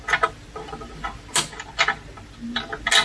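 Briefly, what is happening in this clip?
Handling noise from assembling a Giffin Grip.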